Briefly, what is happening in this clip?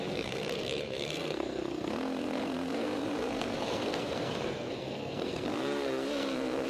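KTM 450 SX-F motocross bike's single-cylinder four-stroke engine heard from on board, revving up and down as the rider works the throttle and shifts through the gears on a dirt track.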